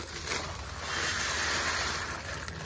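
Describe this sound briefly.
Aquarium gravel poured from a plastic bag into a bucket of water for washing.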